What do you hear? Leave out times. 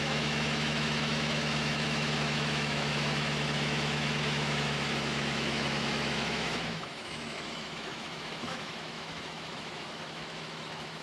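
Tow truck's engine and hydraulics running steadily under load as its boom hoists a pickup truck out of the river.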